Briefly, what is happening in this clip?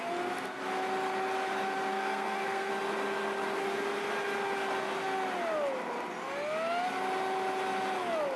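Car engine heard from inside the cabin, its audio sped up so that it sounds like a Formula 1 car, a high whine. The pitch climbs and drops again and again.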